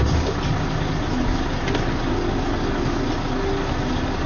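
Vehicle engine idling at a standstill, a steady low hum, with one sharp knock just after the start.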